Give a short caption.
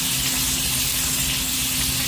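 Whole eggs frying in oil in a stainless steel pan, a steady sizzle throughout.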